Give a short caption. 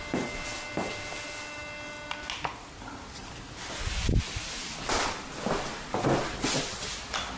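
Footsteps on a wooden floor and close knocks and rustles as the 360 camera and its microdolly are handled.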